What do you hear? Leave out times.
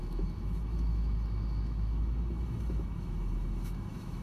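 Low, steady rumble of a car's engine and tyres heard from inside the cabin as the car rolls slowly along.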